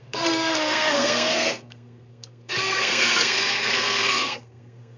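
Handheld immersion blender run in two short bursts, the first about a second and a half and the second about two seconds, with a pause between them. Its motor whines and the liquid churns as it purées banana into a pot of thickened almond-milk atole.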